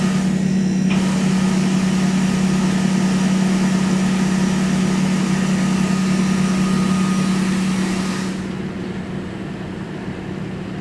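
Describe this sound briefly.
CNC tool grinder running with a steady motor hum.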